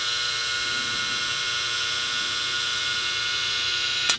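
BaByliss FX+ cordless trimmer's N1 brushless motor running at a steady speed of about 7,200 rpm, a steady hum with many overtones, switched off abruptly near the end.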